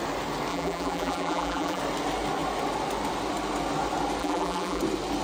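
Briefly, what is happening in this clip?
Model train running along the track.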